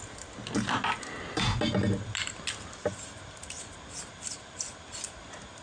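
Handling noise as a small frosted glass candelabra bulb is screwed into a plastic candle socket base: a knock a little under one and a half seconds in, then a run of light clicks and scrapes that fade toward the end.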